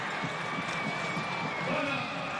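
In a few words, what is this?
crowd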